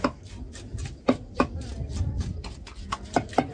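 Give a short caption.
A heavy knife scraping scales off a whole kal koduva fish on a wooden block.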